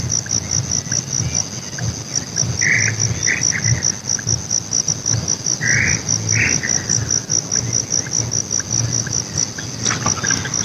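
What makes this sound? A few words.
insect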